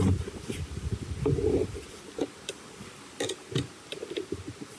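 Low, uneven wind rumble on the microphone for about two seconds. After that it is quieter, with a few faint scattered clicks.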